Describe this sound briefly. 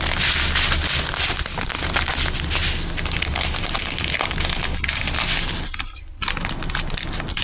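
Clear plastic packaging crinkling and rustling continuously as it is handled, with many small sharp crackles.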